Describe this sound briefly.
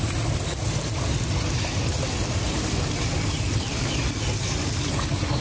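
Steady rush of water running into a koi pond from a small artificial stream, over a constant low hum of road traffic.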